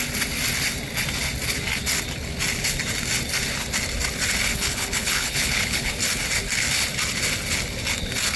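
Dry fallen leaves rustling and crunching underfoot, a dense, irregular run of small crackles.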